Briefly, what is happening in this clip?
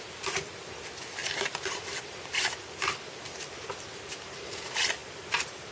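Cardboard baseball trading cards being flipped through by hand, one at a time: a dozen or so light flicks and snaps at uneven intervals as each card slides off the stack.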